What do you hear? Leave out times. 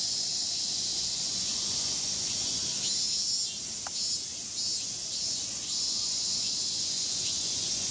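A chorus of summer cicadas singing as a steady high drone.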